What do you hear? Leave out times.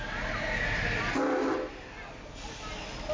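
Steam train of the Frisco Silver Dollar Line.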